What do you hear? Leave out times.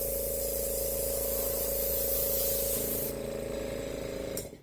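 Airbrush blowing a steady hiss of air across wet acrylic pour paint, with the steady hum of its small compressor motor underneath.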